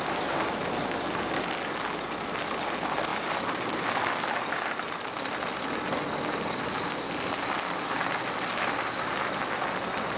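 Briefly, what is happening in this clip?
Volvo tanker semi-truck reversing slowly, its diesel engine and tyres growing steadily louder as it draws near.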